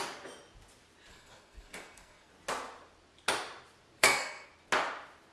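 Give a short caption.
Eight sharp knocks, each with a brief ring after it. The first few are irregularly spaced.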